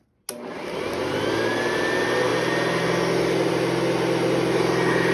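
Hoover Convertible U4315 upright vacuum cleaner switched on with a click about half a second in, its motor spinning up with a rising whine and then running steadily.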